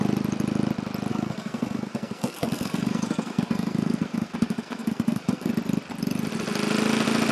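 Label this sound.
model airplane engine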